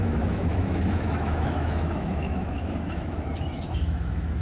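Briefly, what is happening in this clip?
Steady low rumble of background traffic.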